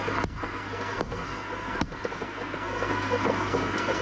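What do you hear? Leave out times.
Hatchet chopping frozen fish scraps on a wooden stump.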